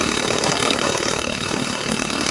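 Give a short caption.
Small single-cylinder four-stroke engine of a longtail mud motor, fitted with an aftermarket tailpipe exhaust, running steadily at speed while pushing a jon boat.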